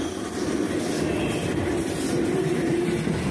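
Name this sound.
freight train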